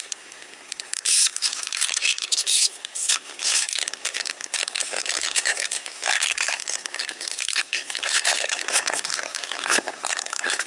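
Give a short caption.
Pokémon Shining Fates booster pack's foil wrapper being torn open and crinkled by hand, with irregular crackling and tearing.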